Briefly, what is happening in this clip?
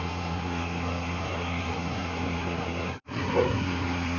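JCB JS215 tracked excavator's diesel engine running steadily with a deep hum.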